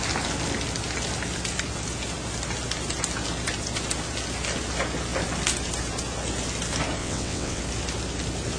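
Fishing boat's engine running steadily under a constant rush of water and spray along the hull, with frequent sharp taps and slaps scattered through it as pole-caught fish are flipped onto the deck.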